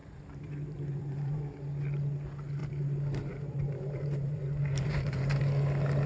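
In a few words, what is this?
engine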